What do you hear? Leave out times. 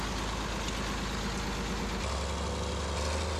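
Caterpillar 977 crawler loader's diesel engine running steadily and loudly.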